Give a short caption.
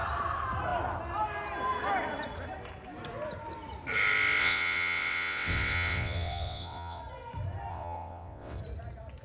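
Basketball being dribbled and bouncing on a hardwood gym court, with players and spectators calling out, all echoing in a large sports hall.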